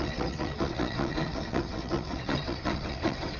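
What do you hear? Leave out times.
The exhaust of a 150 HP J.I. Case steam traction engine chuffing in a rapid, even beat as it works under heavy load, pulling four steam engines uphill.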